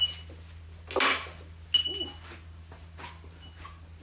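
Glazed ceramic mugs and a kiln shelf knocking and clinking as the loaded shelf is moved and set down. There are three sharp knocks, the loudest a little over a second in; the first and third ring briefly.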